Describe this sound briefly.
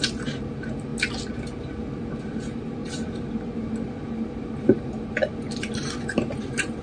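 Close-up eating sounds: chewing mouthfuls of fried rice vermicelli with lettuce, with many short wet mouth clicks and smacks scattered throughout. A faint steady hum runs underneath.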